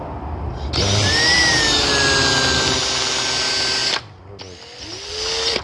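Brake cleaner sprayed from an aerosol can: one long hiss of about three seconds with a faint whistle from the nozzle, then after a short pause a second, shorter spray.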